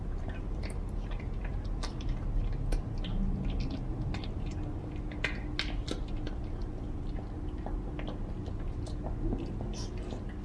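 Small dog chewing a treat: irregular faint crunching clicks from its teeth, busiest in the first half and sparser toward the end.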